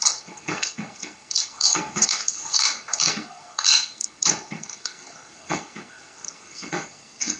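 A spoon scraping and tapping chopped red onions out of a small clay bowl into a steel mixing bowl of batter: an irregular run of light clicks and scrapes, loudest about three and four seconds in.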